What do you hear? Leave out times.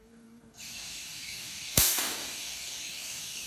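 A slingshot shot.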